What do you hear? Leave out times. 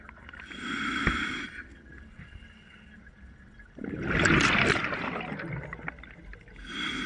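Scuba diver breathing through a regulator underwater.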